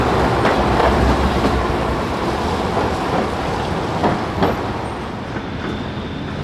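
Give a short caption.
Trams running along wet street tracks.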